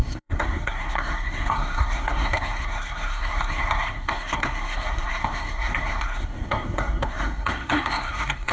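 Metal spoon stirring a thick mayonnaise and condensed-milk dressing in a bowl: steady wet scraping with many light clicks of the spoon against the bowl, starting about half a second in.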